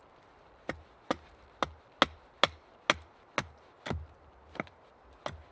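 A hatchet chops into a wooden board held upright on a stump. About half a second in, a run of sharp, separate blows begins, about two a second.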